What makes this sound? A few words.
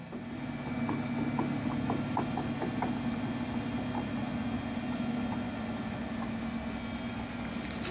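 footsteps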